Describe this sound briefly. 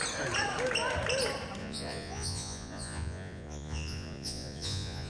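A basketball dribbling and bouncing on a hardwood gym floor during play, with players' and spectators' voices in the large hall.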